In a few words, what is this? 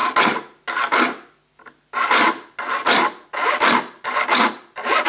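saw file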